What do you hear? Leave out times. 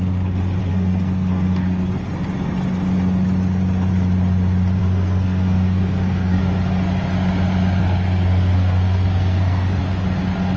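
Rice combine harvester's engine running steadily under load while it cuts the standing rice, a constant low drone.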